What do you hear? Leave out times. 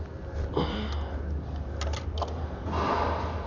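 Hand ratchet wrench clicking in short spells as bolts in a car's engine bay are turned, with a few sharp metal taps between them.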